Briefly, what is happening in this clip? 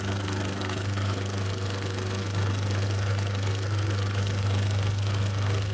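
National cordless impact driver driving a screw into wood.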